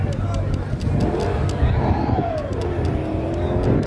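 A car engine revving up and falling back, then holding a steadier note, over a continuous low rumble, with voices in the background.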